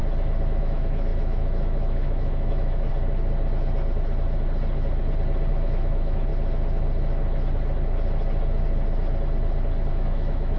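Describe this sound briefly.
MAN NG313 articulated bus's D2866 LUH24 straight-six diesel idling steadily, heard from inside the passenger compartment while the bus stands still.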